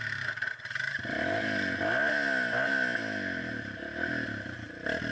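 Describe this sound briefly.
Honda CRF230F dirt bike's single-cylinder four-stroke engine. A few knocks come over a low engine note.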